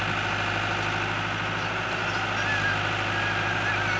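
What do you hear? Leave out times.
Diesel engine of an Escorts Powertrac 4455 tractor carrying a loader backhoe, running steadily at an even speed with a constant low hum.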